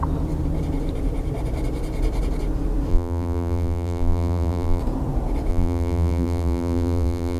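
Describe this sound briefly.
Caran d'Ache Luminance coloured pencil shading on paper: soft scratching strokes that swell and fade irregularly as the pencil is worked back and forth.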